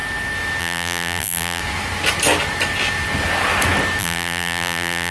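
K'nex plastic rods and connectors clicking as they are snapped together by hand: a handful of separate sharp clicks, the loudest about one and a half seconds in, with a faint rustle of plastic parts handled in between.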